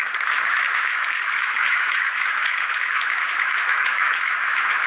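Audience applauding, breaking out suddenly just after the start and carrying on steadily as dense, even clapping.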